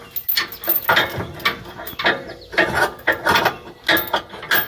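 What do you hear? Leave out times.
Steel safety chains being handled and hooked onto a fifth-wheel hitch.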